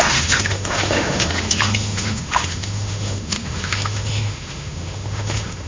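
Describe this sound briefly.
Footsteps wading and splashing through shallow paddy water and wet grass.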